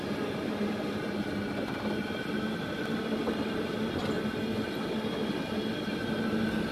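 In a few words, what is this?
freight train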